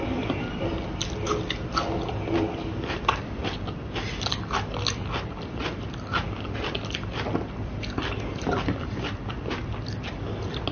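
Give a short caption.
Close-miked eating: a person chewing biryani eaten by hand, with frequent small wet mouth clicks and smacks.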